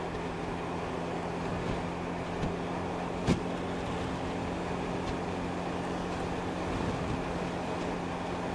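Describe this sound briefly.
Motorcycle riding at steady motorway speed, heard through a microphone inside the rider's helmet: constant wind and road rush over a steady engine hum.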